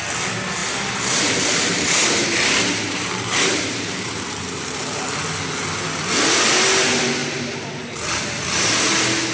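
Grave Digger monster truck's supercharged V8 revving hard as the truck accelerates across the dirt arena floor. The pitch rises and falls several times, with a long rising rev about six seconds in.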